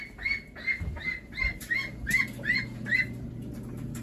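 A duckling peeping over and over, short high calls about three a second, stopping about three seconds in. A low steady hum comes in about two seconds in.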